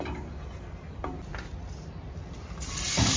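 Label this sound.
frying onion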